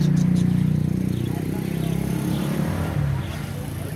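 A motor vehicle's engine running nearby, loudest at first and fading away after about three seconds, with a few brief budgerigar chirps right at the start.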